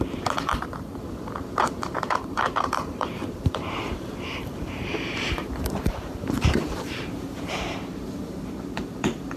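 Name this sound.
slime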